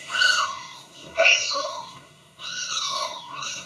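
A small child making three high-pitched, wavering wordless vocal sounds in a row, each gliding up and then falling in pitch.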